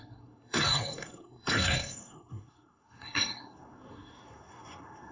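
Hammer blows driving a wheel bearing into a Subaru Outback hub without a press: two hard metal-on-metal strikes about a second apart, each leaving a high ring that dies away, then a lighter tap.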